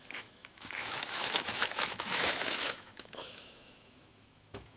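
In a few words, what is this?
tissue paper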